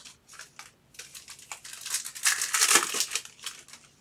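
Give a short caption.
Trading card packs and cards being handled.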